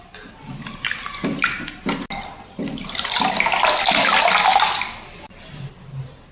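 Water splashing and dripping as wet long hair is dipped and handled in a bowl of warm salt water, then a louder stream of water running out of the hair as it is wrung into the bowl for about two seconds, cut off suddenly a little past halfway.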